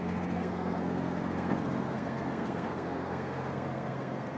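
Steady city street traffic: vehicle engines running with a constant low hum under a general wash of road noise.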